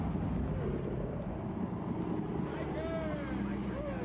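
Car engine running at low speed, a steady low drone, as a car drives slowly past. A voice is heard briefly near the end.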